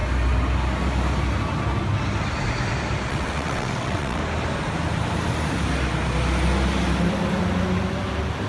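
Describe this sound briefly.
Steady city traffic noise with road vehicle engines running, as an electric light rail train pulls away from the platform down the line.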